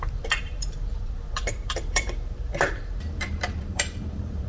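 About a dozen irregular sharp metal clicks and light taps from hand tools and parts as the lower unit (gearcase) of a two-stroke outboard is unbolted and lowered off the motor.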